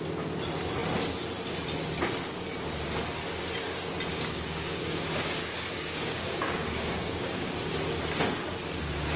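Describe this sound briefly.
Long-reach Hyundai demolition excavator's diesel engine running steadily, with scattered knocks and crashes of concrete and debris breaking away and falling as the building is pulled down.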